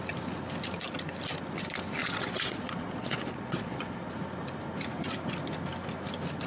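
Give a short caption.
Paintbrush stroking and dabbing matte medium over tissue paper on a journal page.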